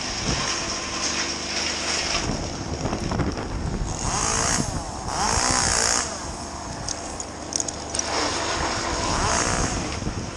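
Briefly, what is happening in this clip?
Petrol engine of tree-work machinery running steadily.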